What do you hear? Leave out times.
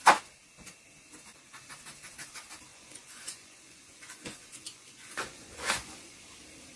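Kitchen knife peeling and slicing a raw squash on a wooden cutting board: faint scraping of the blade along the skin, with a few sharp knocks of the knife on the board.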